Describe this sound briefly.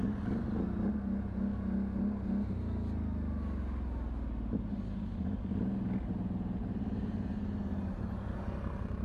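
CF Moto CForce 1000 ATV's V-twin engine running under way, its pitch rising and falling with the throttle.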